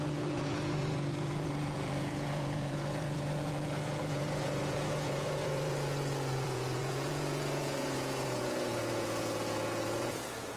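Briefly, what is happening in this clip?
Pulling tractor's engine at full throttle hauling the weight sled, loud and steady.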